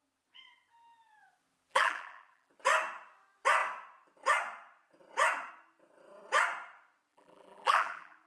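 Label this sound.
dog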